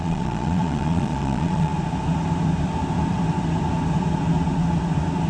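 Oil burner on a hot-water boiler firing steadily on a call for heat, a continuous low hum with a thin, steady higher tone.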